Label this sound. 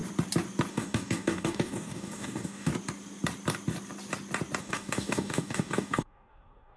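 wire brush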